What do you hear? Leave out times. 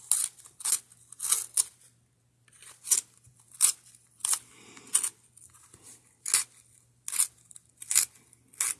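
Colored pencil being sharpened in a handheld Fiskars flip sharpener.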